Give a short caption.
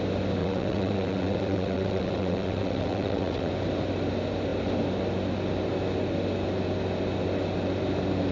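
X-Air Hanuman ultralight's engine and propeller running at a steady, unchanging pitch through the takeoff roll and climb-out, heard from inside the cockpit.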